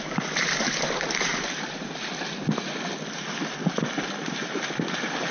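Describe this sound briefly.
Dog splashing and wading through shallow marsh water on a retrieve, with a few sharp knocks scattered through it.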